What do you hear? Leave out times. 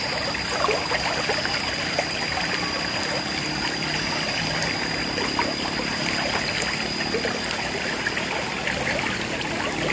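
Shallow river flowing over stones and gravel: a steady rushing and trickling of water.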